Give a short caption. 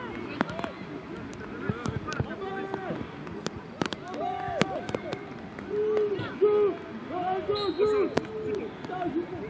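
Voices shouting and calling across a youth rugby pitch during play, short calls overlapping one after another, with scattered sharp knocks among them.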